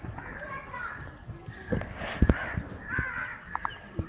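Children's and adults' voices chattering in the background, with two sharp knocks close together about two and a half seconds in and a lighter pair near the end, from bricks being handled during bricklaying.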